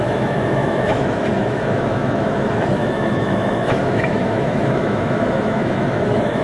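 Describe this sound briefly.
Electric motor and hydraulic pump of an 8-ton log splitter converted into a forging press, running with a steady drone while the press works a hot steel bar, with a few faint ticks.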